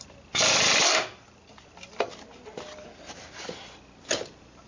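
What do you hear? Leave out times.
Metal tool clicks and clinks on the rusty bolts of a truck's front-axle brake backing plate as they are worked loose.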